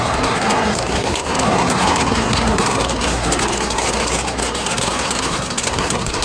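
Steady rain falling, a constant hiss of rain with many small drop ticks.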